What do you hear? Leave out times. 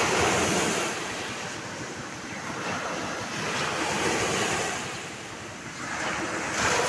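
Small sea waves breaking and washing up a dark sand-and-gravel beach.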